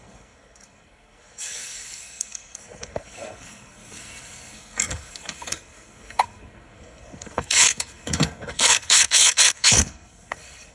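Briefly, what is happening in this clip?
Cordless drill turning screws through a long extension bit in the massage chair's metal frame: two bouts of short, sharp bursts with clicks and knocks, separated by quieter handling.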